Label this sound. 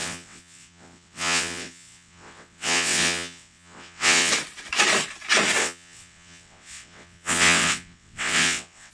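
snow shovel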